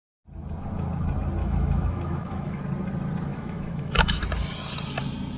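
1992 Volvo 940 Turbo's turbocharged four-cylinder engine running steadily, a low rumble heard from inside the cabin, with a single sharp click a little over three and a half seconds in.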